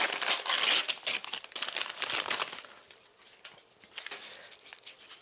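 Brown paper wrapping crinkling and rustling as a shipped plant is unwrapped by hand, busiest for the first couple of seconds, then softer scattered crinkles.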